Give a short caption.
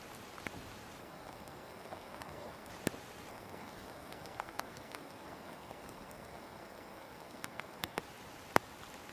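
Light rain falling: a steady soft hiss with scattered sharp drips landing close by.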